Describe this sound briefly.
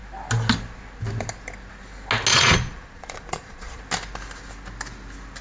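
Scattered light clicks and clinks from handling a metal spoon and a small brass balance scale while weighing out shotgun powder.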